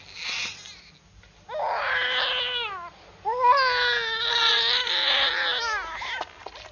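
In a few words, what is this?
baby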